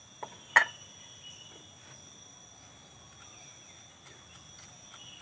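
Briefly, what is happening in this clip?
Small metal paint tin being handled and opened. A few light clicks come first.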